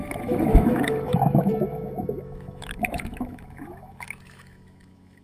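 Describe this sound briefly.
Pool water gurgling and splashing around a waterproof action camera as it moves underwater and breaks up through the surface.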